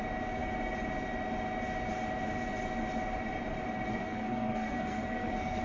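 Steady electric hum in a covered railway station, a few held tones over a low rumble, with no train moving.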